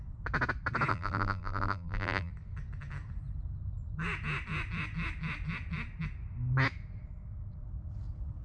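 Mallard duck call blown close by, working ducks: a few quick bursts of rapid chattering notes, then a long run of quacks at about five a second that ends on one sharp note.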